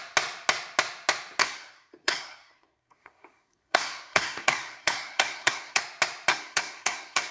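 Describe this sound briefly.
Hammer blows ringing on a steel drift, driving a tight pin out of a VW Beetle's king-pin and link-pin spindle assembly.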